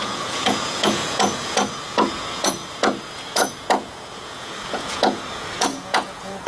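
Hammer blows as the wooden roof beams are fixed: a run of about nine even strikes, a little over two a second, a short pause about three and a half seconds in, then a few more strikes.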